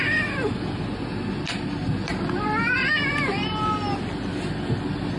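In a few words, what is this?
cat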